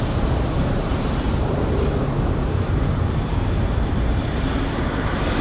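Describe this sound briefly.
Street traffic: a steady hum of vehicles.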